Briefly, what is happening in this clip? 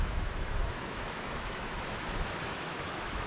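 Sea surf breaking and washing over coastal rocks, a steady rushing noise. Wind buffets the microphone in low gusts now and then.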